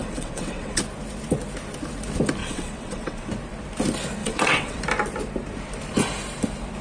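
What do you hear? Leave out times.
Scattered clicks and taps of hands working a red wire into a plastic wall switch's terminals and tightening a terminal screw with a screwdriver.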